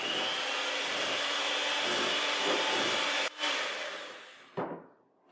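Electric hand mixer running steadily, beating an egg into creamed butter, sugar and lemon juice in a glass bowl. It dips briefly about three and a half seconds in, then winds down over about a second, and two short knocks follow near the end.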